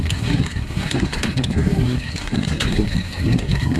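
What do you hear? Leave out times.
Child's tricycle with hard plastic wheels rolling over a concrete sidewalk: a continuous rumble with scattered clicks and rattles.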